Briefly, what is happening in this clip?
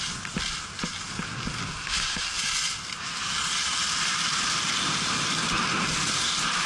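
Skis scraping and carving over hard-packed snow on a fast downhill run.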